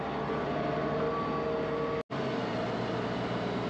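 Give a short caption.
Diesel truck engine running steadily while the truck's raised dump body unloads chopped corn silage at the bunk.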